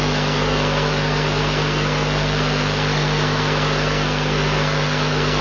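Steady low hum and hiss of background noise, unchanging throughout, with no other sound.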